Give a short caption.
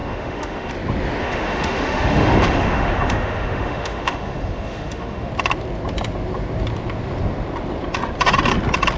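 Rumble of a Bird electric scooter's small wheels rolling over rough asphalt, with wind buffeting the microphone and frequent clicks and rattles from the scooter jolting over bumps.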